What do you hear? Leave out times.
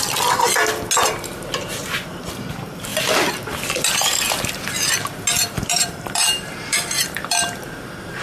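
Utensils clattering and scraping against cookware while food is handled, with liquid sounds.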